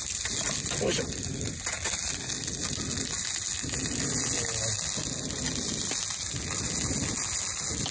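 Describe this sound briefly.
A thick beef steak sizzling on a heavy iron griddle over a wood campfire: a steady, high frying hiss.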